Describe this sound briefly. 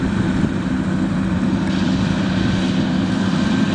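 A John Deere 7820 tractor's diesel engine running steadily under load while it pulls a Bednar MZ 6000 trailed mulcher, whose rotors shred the pasture grass.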